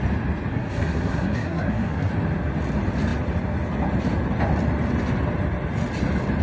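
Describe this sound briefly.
Open-top freight gondola wagons of a long mixed freight train rolling past as the train gathers speed: a steady rumble of steel wheels on rail, with a few sharp knocks.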